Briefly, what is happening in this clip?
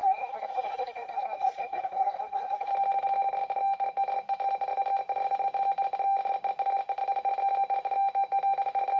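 RTTY radioteletype signal from an Icom IC-718 shortwave receiver in sideband: steady tones a little under 1 kHz and near 500 Hz, keyed in a fast, even chatter. It is a 66 words-per-minute teleprinter transmission of a marine weather bulletin.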